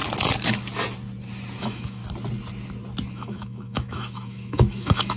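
Foil trading-card pack wrapper crinkling as the cards are pulled out, then the cards slid and flipped one at a time in the hand, making soft rustles and short ticks about once a second.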